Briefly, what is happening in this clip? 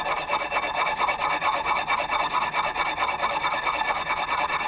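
A small metal piece rubbed by hand on sandpaper laid flat, a gritty scraping.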